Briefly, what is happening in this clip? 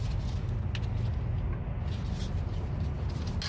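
Scattered light clicks, knocks and rattles of gloved hands working a car's ABS sensor wire and its plastic clips loose, over a steady low hum.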